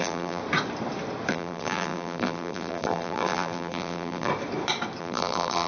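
A metal utensil stirring a thick mashed-potato filling in a stainless steel mixing bowl, clinking and scraping against the bowl at irregular intervals. Some strikes ring briefly, and a quick run of louder clinks comes near the end.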